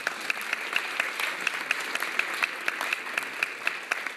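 Audience applauding: many hands clapping, starting abruptly and thinning out near the end.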